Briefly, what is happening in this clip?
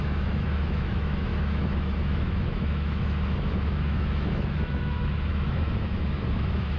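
Mahindra Arjun 555 tractor's diesel engine running steadily at full throttle under way, heard from the driver's seat, with wind on the microphone.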